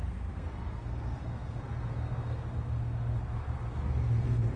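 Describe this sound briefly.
Traffic and vehicle engines making a steady low rumble, with indistinct voices now and then.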